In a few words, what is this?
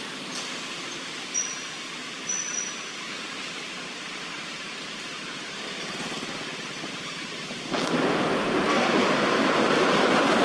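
background noise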